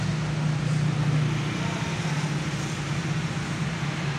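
An engine running steadily at idle: a low, even hum that holds one pitch throughout.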